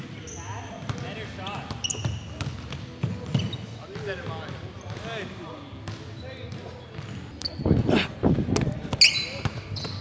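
Basketball game on an indoor hardwood court: sneakers squeaking in short high chirps and a ball bouncing, with players' voices throughout and loud shouting near the end.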